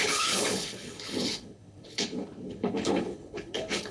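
Telescopic carbon-fibre hand pole being extended: its sections slide out against each other with a hissy rub, then a sharp click just after two seconds in and several lighter clicks and rubs as further sections are pulled out and seat.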